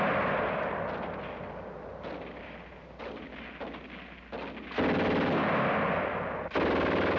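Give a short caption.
Machine-gun fire in long continuous bursts.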